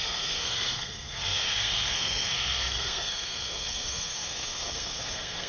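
Steady rush of water pouring out of an LT1 V8 engine block through the open knock-sensor hole as the cooling system is flushed, dipping briefly a little over half a second in.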